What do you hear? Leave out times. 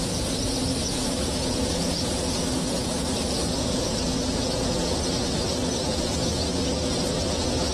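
Steady outdoor chorus of insects such as crickets: a high, even hiss with a faint low hum beneath.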